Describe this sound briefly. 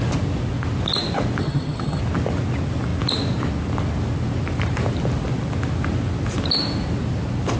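Brief high-pitched animal squeaks, about six of them, some in quick pairs, with faint soft clicks between.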